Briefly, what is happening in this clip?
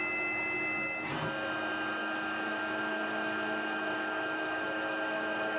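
5-axis CNC milling machine's spindle whining at a steady high pitch as an end mill cuts a gear-toothed metal part.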